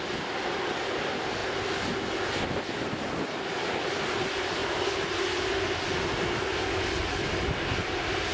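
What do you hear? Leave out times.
Airbus A330-243F freighter's Rolls-Royce Trent 700 jet engines running steadily at low power as it moves slowly onto the runway: a constant rumble with a steady mid-pitched whine.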